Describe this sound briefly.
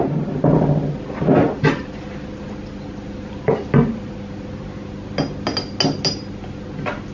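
A wooden spatula scrapes and knocks in a frying pan of chopped fruit and vegetables.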